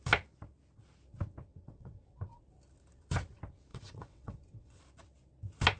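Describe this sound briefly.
Kitchen knife cutting a raw Korean radish into cubes on a wooden cutting board.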